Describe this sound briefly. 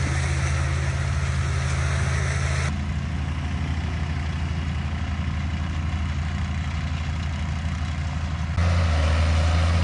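Fendt tractor's diesel engine running steadily as it pulls a Krone round baler-wrapper through hay swaths, a steady low drone.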